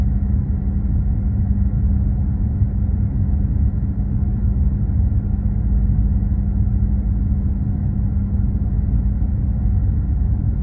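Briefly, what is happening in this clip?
Steady low rumble of a container ship under way, its engine and machinery droning with a constant hum.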